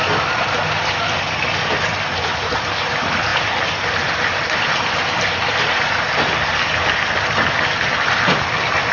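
Chicken wings in a cola glaze sizzling in a nonstick frying pan, a steady hiss. A few light taps and scrapes of a spatula come through as the wings are turned.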